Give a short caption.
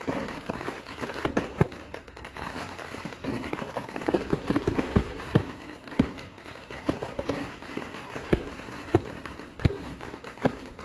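Aerial fireworks going off overhead: many sharp bangs at irregular intervals over continuous crackling.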